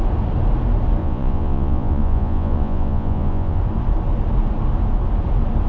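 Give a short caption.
Steady road noise inside the cabin of a 2005 BMW 730d diesel automatic saloon cruising at motorway speed: an even low rumble of tyres and engine that stays level throughout.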